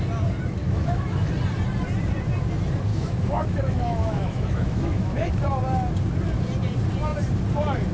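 MBTA Red Line subway train running at speed, heard from inside the car as a steady low rumble, with faint passenger voices over it.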